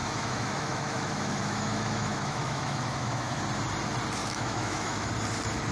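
Steady low mechanical hum, like a vehicle engine running, with a few faint clicks in the second half.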